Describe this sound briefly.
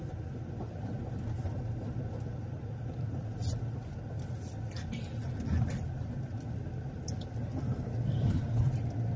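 Car on the move.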